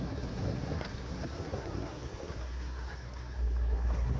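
Wind buffeting the microphone: a loud, uneven low rumble that swells about three seconds in.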